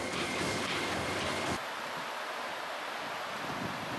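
Motorised treadmill running, a steady rumble and whine, with a Rottweiler's paws striking the belt about twice a second. It cuts off abruptly about two seconds in, leaving a quieter outdoor hiss.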